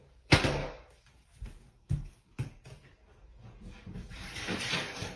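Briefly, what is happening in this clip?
A door being handled in a small tiled room: a few sharp knocks and clicks.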